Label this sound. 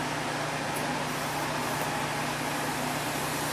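welding arc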